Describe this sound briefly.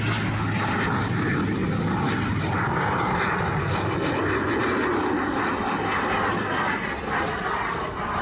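The Jet Waco biplane in an aerobatic display, its Pratt & Whitney 985 radial engine and propeller running together with a General Electric CJ610 jet engine: a loud, steady engine drone whose tone sweeps up and down as the plane passes, climbs and turns.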